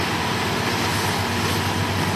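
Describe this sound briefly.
Caterpillar 657 twin-engine wheel tractor-scrapers' diesel engines running under work, a steady heavy drone.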